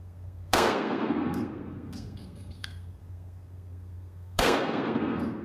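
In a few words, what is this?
pistol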